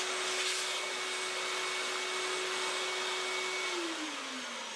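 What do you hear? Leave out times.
High-speed CNC router spindle running with a steady whine as it carves a wooden relief, over the even hiss of a dust-extraction vacuum at the cutter.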